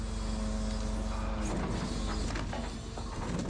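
Mercedes-Benz Arocs timber truck's diesel engine running steadily while working the Palfinger Q170Z loading crane. A steady hum breaks off about halfway through and comes back near the end, and there are a few short knocks around the middle and near the end.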